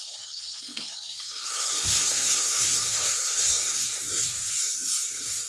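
Onion-tomato masala sizzling in hot oil in a pressure cooker, a steady hiss that grows louder about one and a half seconds in as a spoon starts stirring it, with soft scrapes and knocks of the spoon against the pot.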